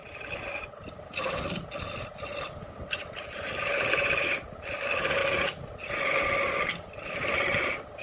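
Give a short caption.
Wood lathe spinning a wooden disc while a hand-held turning tool cuts it: a rasping scrape of the tool on the wood over a steady motor hum.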